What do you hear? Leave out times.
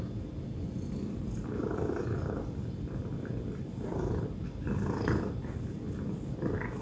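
Tabby cat purring steadily, with a few brief soft rustling sounds over the purr as it shifts and grooms in a cardboard box.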